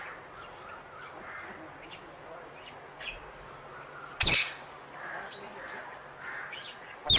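Amazon parrot calling: one loud, harsh squawk about halfway through and a quick double squawk near the end, over faint chirping of other birds.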